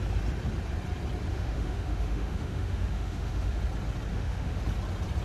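Steady low rumble of engines aboard a car ferry.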